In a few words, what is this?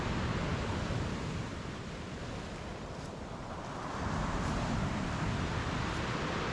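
sea waves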